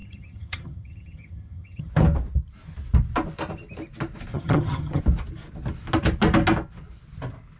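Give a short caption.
Knocks and thumps of hands working on a plastic propane locker inside a wooden boat's hatch.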